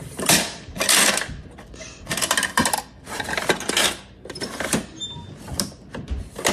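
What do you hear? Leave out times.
Plastic toy garbage truck being rolled across a wooden floor and its side-loader arm worked by hand: irregular plastic clicks, clacks and rattles, with a low rolling rumble from the wheels now and then.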